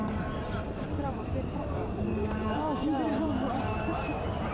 riots, Maribor, Slovenia - people's revolt
demonstrations against corrupted authorities ... police chopper arrived at the end of recording, it is just before tear gas shower, police on horses and on the ground executed violence against people
26 November 2012